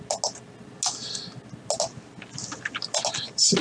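Clicks from a computer mouse and keyboard: a handful of separate sharp clicks in the first two seconds, then several lighter ones, irregularly spaced.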